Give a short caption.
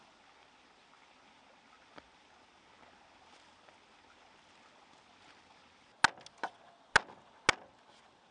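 Machete chopping bamboo.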